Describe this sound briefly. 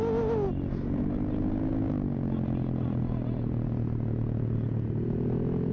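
Honda PCX160 scooter's single-cylinder engine running under way, its pitch falling and climbing several times as the throttle is eased and opened, over wind and road noise.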